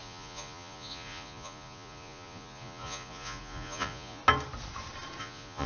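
Scattered light clicks and knocks of a kitchen utensil against a frying pan, the sharpest knock about four and a half seconds in and a couple more near the end.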